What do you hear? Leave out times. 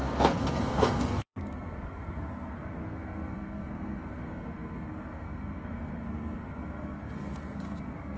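Hands kneading thick glossy slime in a glass bowl.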